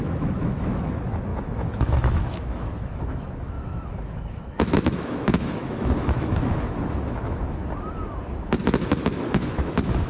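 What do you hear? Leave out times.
Castillo fireworks display by Pirotecnia Martí: aerial shells bursting in a continuous rumble.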